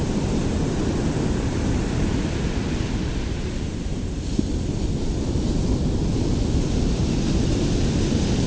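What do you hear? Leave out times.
Ocean surf breaking and washing up the beach, mixed with steady wind rumbling on the microphone.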